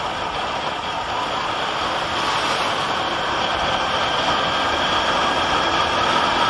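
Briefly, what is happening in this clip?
Motorcycle riding at road speed: its engine and rushing wind noise grow steadily louder as it accelerates.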